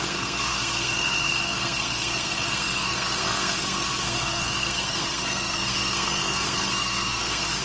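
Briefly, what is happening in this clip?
Belt grinder running with a coarse 36-grit belt as steel is ground on it, a steady grinding noise with a high whine.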